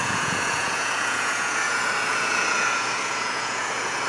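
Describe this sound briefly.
Motor of a 1/32-scale radio-controlled model of the RCMP patrol boat Laurier running under way.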